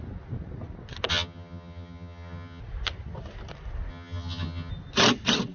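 Sharp clicks and clacks of tools and car parts being handled, with a pair of louder ones close together near the end, over a steady low rumble.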